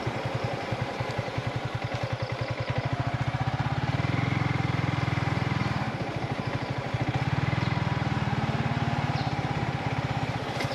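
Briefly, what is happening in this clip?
Yamaha MT-15's 155 cc single-cylinder engine heard from the rider's seat, running at low road speed: the throttle eases off and picks up again several times.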